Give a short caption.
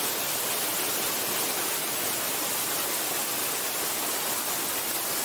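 Waterfall rushing: a loud, steady sound of falling water.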